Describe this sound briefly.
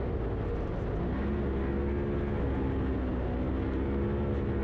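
Engine of an off-road dune race vehicle heard on board, running hard at high revs. Its pitch dips and climbs back several times as the throttle is eased and reopened.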